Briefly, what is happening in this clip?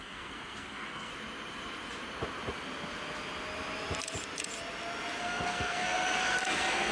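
Electric multiple unit approaching along the track and growing steadily louder.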